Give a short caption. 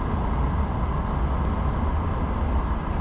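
Steady flight-deck noise of an Airbus A340-600 on the ground with its engines running: an even low rumble under a constant airflow hiss, with a faint steady whine.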